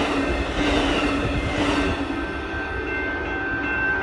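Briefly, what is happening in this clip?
Amtrak double-deck passenger train rolling past, its wheels rumbling on the rails.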